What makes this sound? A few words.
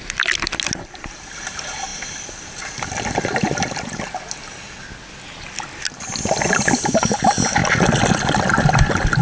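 scuba bubbles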